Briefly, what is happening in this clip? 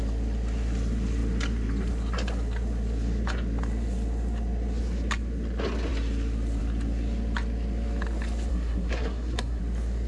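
Excavator's diesel engine running steadily with a constant low hum, with irregular rustling and clicks from walking through tall grass.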